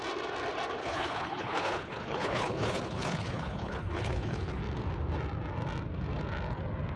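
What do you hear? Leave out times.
F-35C Lightning II fighter jet flying past overhead, its afterburning turbofan making a loud rushing jet noise. The noise deepens into a heavy low rumble as it goes by.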